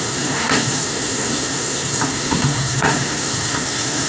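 Cashew nuts and raisins sizzling steadily as they fry in hot oil in a non-stick frying pan. A metal wire skimmer stirring them clicks lightly against the pan a few times, most sharply about three seconds in.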